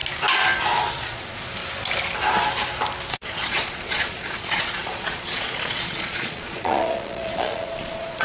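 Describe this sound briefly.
Scattered metallic clinks, taps and scrapes of hand tools working against a steel stud frame.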